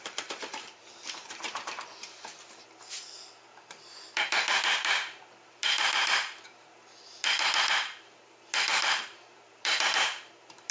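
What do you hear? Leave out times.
Wooden mallet driving a steel chisel into pressure-treated lumber, paring out a saw-cut notch in a post: a dozen or so short spells of quick, sharp knocks with pauses between them.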